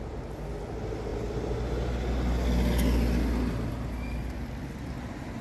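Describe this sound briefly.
Two cars pass on the street, each rising and fading as a low rumble of engine and tyres.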